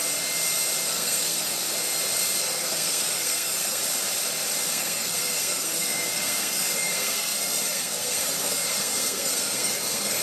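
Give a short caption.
Jet engine of a jet-powered Kenworth drag truck running steadily, loud, with a steady high whine over the rush of exhaust.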